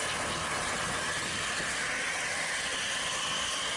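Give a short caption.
Steady vehicle engine and road noise from moving in traffic close beside a coach bus.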